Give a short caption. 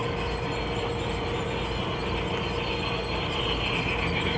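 HO-scale model train (a Union Pacific Challenger 3985 steam locomotive model pulling passenger cars) running along the track: a steady motor hum with the rattle of wheels on rail.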